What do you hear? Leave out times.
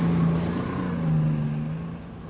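An engine of a heavy vehicle running with a steady hum that rises and falls slightly in pitch.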